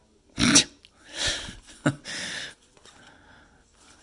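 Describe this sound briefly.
Baseball trading cards being thumbed through and slid off a stack by hand, a run of soft clicks and rustles of cardstock.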